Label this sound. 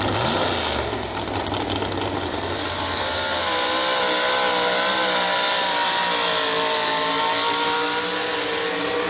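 truck engine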